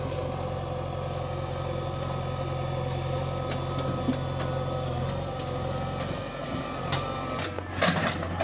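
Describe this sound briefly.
Diesel engines of a JCB 3DX backhoe loader and a tractor running steadily under work.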